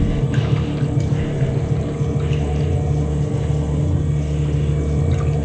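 Electric potter's wheel motor humming steadily while wet clay squishes under the potter's hands on the turning wheel, with a few soft wet ticks.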